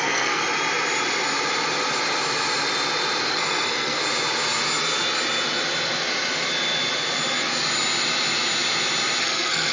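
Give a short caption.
Simjet 3000 model jet turbine starting up.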